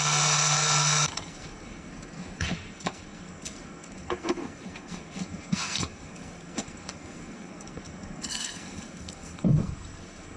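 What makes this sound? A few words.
coffee grinder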